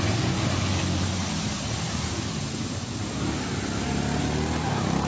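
ATV engine running at low revs as the quad approaches, a steady low drone that wavers slightly in pitch.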